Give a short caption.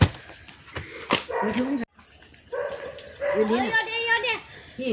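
A dog whining and yipping in short, rising-and-falling calls, with a few sharp handling knocks before them.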